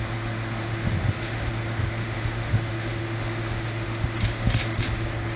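Steady low electrical hum, with a few faint light clicks and clinks of costume jewelry being handled, a small cluster about four and a half seconds in.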